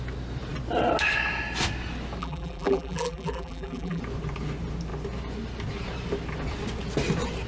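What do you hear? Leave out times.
Light clicks and knocks of a screwdriver being handled and worked on an old radio's front panel screws.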